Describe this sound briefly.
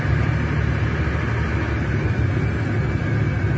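Scania DC12 06 twelve-litre inline-six diesel engine (380 hp, rear-mounted) of a Scania K380 coach running steadily, with small shifts in its pitch.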